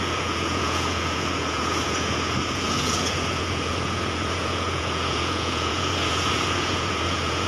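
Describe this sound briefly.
Motorcycle running steadily at cruising speed with a constant low hum and road noise.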